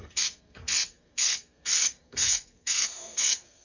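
Aerosol can of Maxima air filter cleaner spraying a dirt bike air filter in short bursts: about seven quick sprays, roughly two a second.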